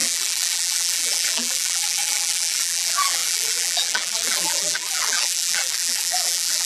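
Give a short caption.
Sliced mushrooms, garlic and onion sizzling in butter in a non-stick frying pan, with a steady hiss and a metal spoon scraping and clicking against the pan as they are stirred.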